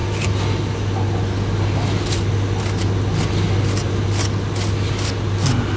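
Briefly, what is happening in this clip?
Plastic Yellow Jacket fin comb raked through the bent fins of a chiller's condenser coil to straighten them.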